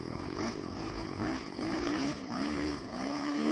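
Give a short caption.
Honda motocross bike's engine heard close up from on board, revving hard under racing throttle: the pitch climbs sharply again and again and drops back between, as the rider accelerates, shifts and rolls off for corners.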